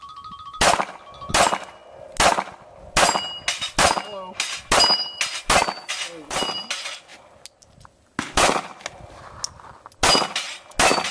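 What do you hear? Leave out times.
Strings of quick pistol shots at steel plate targets, each hit leaving the steel ringing with a high clang.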